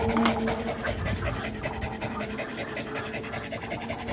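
An Indonesian village dog panting close by in quick, even breaths, with a faint steady hum underneath.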